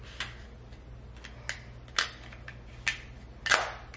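Sharp plastic clicks of a Sigma camera lens and its lens caps being handled and snapped on, about five separate clicks, the loudest a longer click-scrape near the end.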